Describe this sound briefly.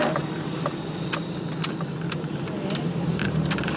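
Suzuki Celerio's engine and road noise heard from inside the cabin: a steady low hum, with scattered sharp clicks and rattles throughout.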